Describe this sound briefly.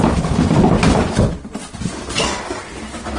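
A cardboard shipping case being handled and unpacked: cardboard rubbing and scraping, with irregular knocks and thumps as the boxes inside are moved and set down on a table.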